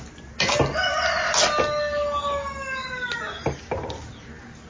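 A rooster crows once: one long call with a slowly falling pitch, starting about half a second in and lasting about two and a half seconds. A few sharp knocks of a metal spoon against the metal cooking pot come near the start of it.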